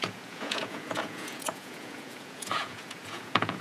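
Small clicks and rattles of a pack of small battery cells and its wire leads being handled on a workbench mat, the loudest a sharp click about three and a half seconds in.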